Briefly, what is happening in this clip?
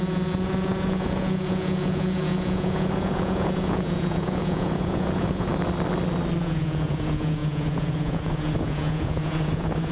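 Electric motors and propellers of a multirotor camera drone running steadily, heard through the drone's own onboard camera. The drone is held mostly in a hover, and the pitch shifts a few times as the motor speed changes.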